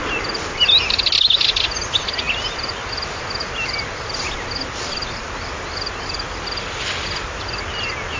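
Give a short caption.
Woodland ambience.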